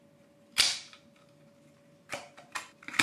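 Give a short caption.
Sharp snaps and clicks of laser-cut plywood kit pieces being worked by hand, about ten scattered through the stretch, some in quick pairs. A faint steady hum lies underneath.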